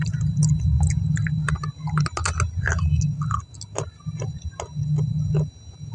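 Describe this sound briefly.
Close-miked chewing of a mouthful of food with the mouth mostly closed: a dense low rumble of jaw and mouth movement through the first two-thirds, with many small wet clicks and smacks.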